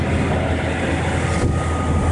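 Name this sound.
boat engine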